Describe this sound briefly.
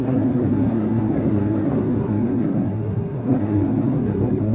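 Electric train running on the rails, heard from just behind the driver's cab window: a steady rumble of wheels and track.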